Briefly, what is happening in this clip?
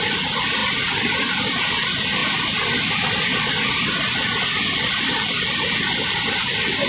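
Water pouring over a dam spillway into the river below, a steady loud rush of noise that does not let up.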